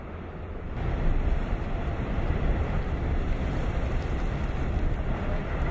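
Super typhoon winds blowing hard and gusting, a dense roar buffeting the microphone; the roar grows louder about half a second in.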